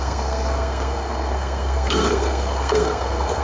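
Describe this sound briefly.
Gasoline trickling faintly from a plastic gas can into a string trimmer's fuel tank.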